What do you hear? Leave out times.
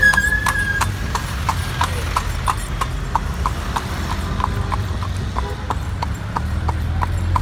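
Horse's hooves clip-clopping in a steady rhythm on the paved road, over the low rumble of city traffic.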